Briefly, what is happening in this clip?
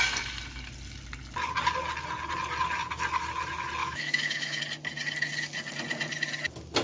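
An egg cracked into a glass jug and beaten fast with chopsticks, a rapid even clinking against the glass.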